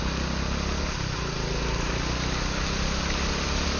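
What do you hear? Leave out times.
Honda Pop 110i small single-cylinder motorcycle being ridden, its engine running under a steady rumble of wind noise on the camera microphone.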